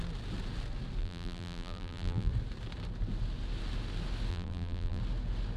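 Heavy monsoon rain pelting a moving car's windshield and roof, heard from inside the cabin as a dense, steady hiss over a low rumble, swelling briefly about two seconds in.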